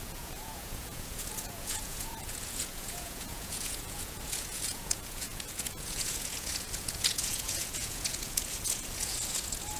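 Outdoor trail-camera recording: a steady low hiss with scattered crackling and rustling in dry grass and brush, thickening from about five and a half seconds in, and a few faint short chirps.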